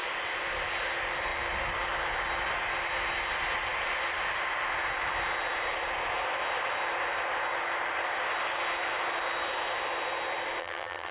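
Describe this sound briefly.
Boeing 767 airliner's twin turbofan engines running at taxi power.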